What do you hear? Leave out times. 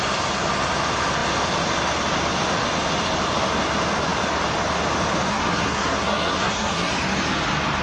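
Steady road noise inside a moving car on a motorway: a hiss of tyres and wind with a low, even engine hum.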